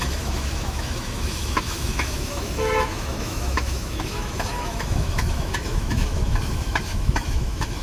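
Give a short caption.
A metal spatula scrapes and clicks against a large flat iron griddle as a spicy masala mixture is stirred and spread, over the steady sizzle of the mixture frying.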